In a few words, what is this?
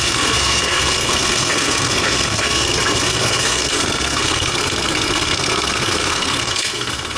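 machine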